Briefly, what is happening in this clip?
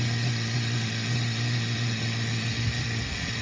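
Traxxas TRX 15 two-stroke nitro model engine running on a bench test stand, holding a steady idle.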